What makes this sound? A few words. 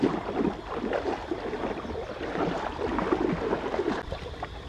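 chick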